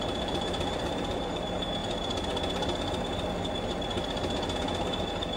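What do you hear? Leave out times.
Diesel locomotive engine running steadily, with a steady high whine over the engine noise.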